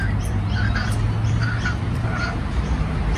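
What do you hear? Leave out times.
Lorikeets feeding.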